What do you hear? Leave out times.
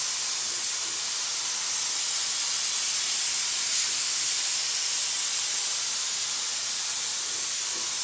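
Gravity-feed compressed-air spray gun spraying primer.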